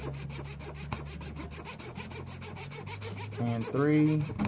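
Metal outliner blade being filed on a blade modifier: quick, even back-and-forth rasping strokes as a bevel is ground onto the blade's edge.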